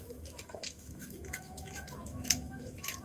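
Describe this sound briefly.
Cat chewing on a rat.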